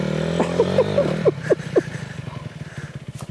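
Dirt bike engine running at a steady, raised rev, then dropping back to a quieter, evenly pulsing idle in the second half.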